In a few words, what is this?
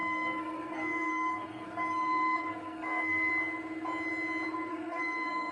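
forklift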